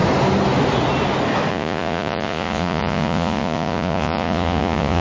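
Steady low mechanical rumble with a faint hum underneath, of the kind made by distant traffic or machinery.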